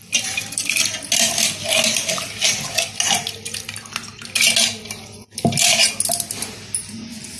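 Dishes and cutlery clinking and clattering in a quick run of sharp knocks, the loudest about one, four and a half and five and a half seconds in, thinning out near the end.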